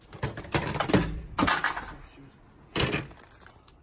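Items being shifted around by hand in a plastic storage tote: rustling and knocking against the plastic in three bursts, about half a second in, around two seconds, and near three seconds.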